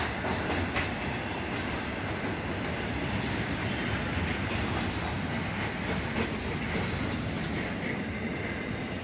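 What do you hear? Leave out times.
Freight train cars rolling steadily past: a dense, even rumble of steel wheels on rail, with clickety-clack over the rail joints and faint wheel squeal.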